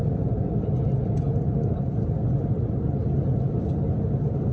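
Steady cabin noise of an Airbus A330-300 in cruise: a constant low rumble and hum of engines and airflow, with a few faint light clicks of a fork against the foil meal tray.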